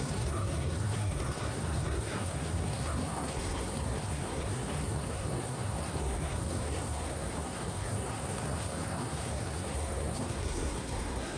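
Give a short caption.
Poultry calling.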